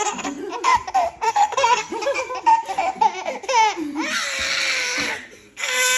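A baby laughing in a run of short, squealing bursts while a dog licks its face.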